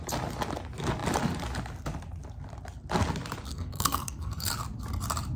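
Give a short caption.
Close-miked chewing of crunchy ridged potato chips (Ruffles Double Crunch), an irregular run of crisp crunches.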